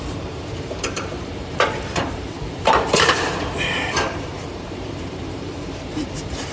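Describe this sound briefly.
Irregular metallic clinks and clanks of a steel hook tool against the transmission belt's tension spring and the tractor's steel frame as the spring is pulled through the frame and worked into its hole.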